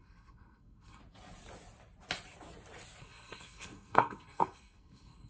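Handling noise from a hardcover picture book: soft paper rustling and a click, then two sharp knocks close together about four seconds in.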